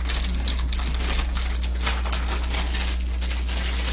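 Plastic candy bag of Sour Patch Kids crinkling as it is handled: a continuous run of small crackles, over a steady low electrical hum.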